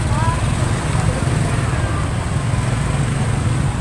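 Steady low rumble of outdoor background noise, with faint distant voices briefly near the start.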